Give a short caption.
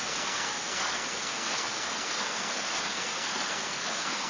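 Tiered fountain splashing steadily: water pours from the upper bowl into the basin below while a bubbling jet churns in the pool.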